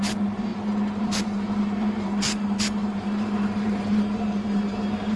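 Aerosol can of weld-through primer sprayed in four short hissing bursts over a steady low hum.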